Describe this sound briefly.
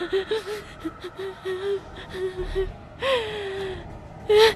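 A woman crying in fear: a run of short, high whimpers and sobbing breaths.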